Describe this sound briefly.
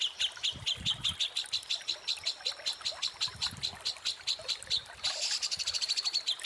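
Songbird tutor recording of sharp, rapid rattling trills ('tembakan' calls).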